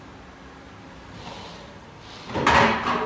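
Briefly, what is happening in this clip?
Two heavy clunks.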